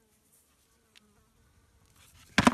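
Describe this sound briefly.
A flying insect buzzing around the microphone: a faint steady drone, with a few light clicks.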